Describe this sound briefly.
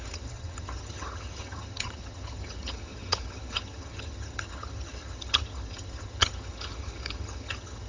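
Close-miked eating: biting and chewing a hand-held piece of barbecued pig's trotter (jokbal).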